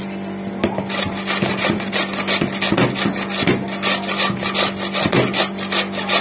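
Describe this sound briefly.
Peeled cucumber being grated on a hand-held metal grater: a long run of quick, repeated rasping strokes, with a few sharper knocks among them.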